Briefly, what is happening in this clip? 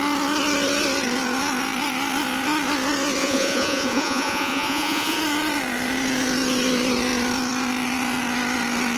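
FS Racing 31801 1/8-scale RC monster truck's 4.8 cc two-stroke nitro engine running as the truck is driven, its pitch rising and falling with the throttle.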